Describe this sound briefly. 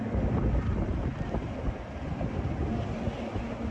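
Jeep driving on a rough track: a steady engine note under a constant noise of rattling, jolts and road noise.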